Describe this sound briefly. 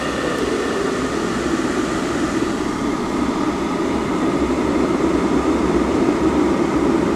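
Water boiling hard in an electric kettle, a continuous rushing bubble.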